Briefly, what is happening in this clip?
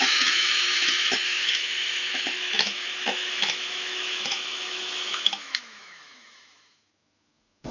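Electric hand mixer whipping egg whites and sugar into stiff meringue, its beaters clicking now and then against the bowl.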